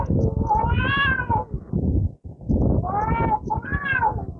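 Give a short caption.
Two domestic cats in a fighting standoff, yowling: a string of about seven long, drawn-out wails that rise and fall in pitch, with low ragged growling between them.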